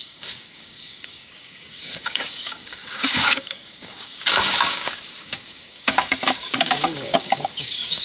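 Machete hacking at dry, charred bamboo stumps: scraping and rustling of burnt debris, one loud crack about halfway through, then a quick run of hard, hollow knocks near the end.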